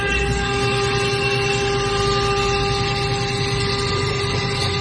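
Water-cooled spindle of a KT-1325 CNC router running at a constant speed, a steady high whine, as the bit routes grooves into a wooden board.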